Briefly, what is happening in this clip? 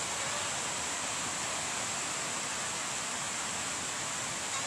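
Steady rain falling on trees and grass, a constant even hiss with no let-up.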